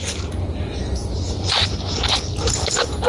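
Dogs moving about on dry leaf litter close by, with soft rustles and small clicks and one louder scuff about one and a half seconds in.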